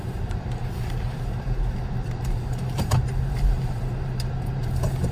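Low, steady hum of a car's engine heard from inside the cabin as the car moves slowly out of a parking space, with one sharp click a little past halfway.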